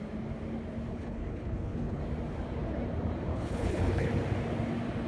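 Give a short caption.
City bus passing slowly close by, its engine running with a steady hum, in street traffic.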